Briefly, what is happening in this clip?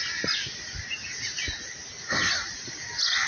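Birds chirping and calling: many short calls scattered throughout, over a faint steady high-pitched drone.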